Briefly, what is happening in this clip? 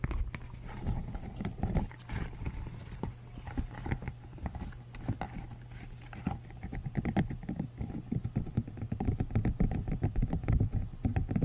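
Spiky green silicone tube handled right on a foam-covered microphone: a dense, irregular run of soft rubbery taps and crackles as the spikes are squeezed and rubbed against the mic, over a steady low hum.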